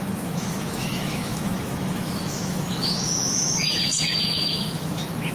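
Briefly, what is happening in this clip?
Short high chirps repeating through.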